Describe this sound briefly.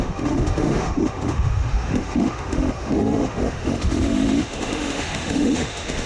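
Enduro motorcycle's engine, heard from a camera mounted on the bike, revving up and dropping back in quick repeated bursts as it is ridden over rocks and logs.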